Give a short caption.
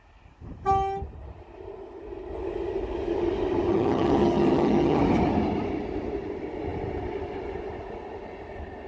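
Class 60 diesel locomotive running light engine.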